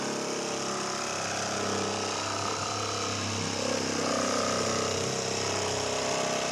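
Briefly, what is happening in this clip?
Electric jigsaw running steadily as its blade saws through the top of a plastic drum.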